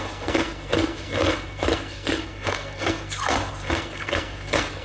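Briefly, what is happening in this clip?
Chunks of hard ice being bitten and chewed close to the microphone.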